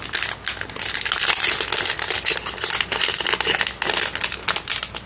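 Foil Pokémon booster pack wrapper crinkling and crackling as it is pulled and torn open at its crimped top, a quick run of crackles, thickest in the middle.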